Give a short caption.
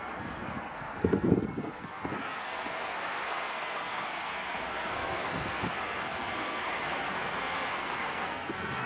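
Düwag N8C articulated tram running in along the track and slowing at the platform.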